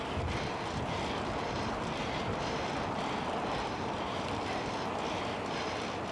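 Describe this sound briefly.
Wind rushing over the microphone of a camera riding on a moving bicycle, with steady road and tyre noise.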